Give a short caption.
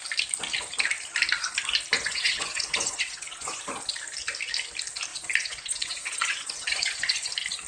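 Batter fritters with shrimp and vegetables deep-frying in hot oil: a steady crackling sizzle made of many fine pops.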